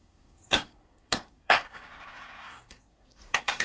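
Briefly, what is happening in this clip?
A coin dropping into a coin-operated novelty machine and moving through its mechanism.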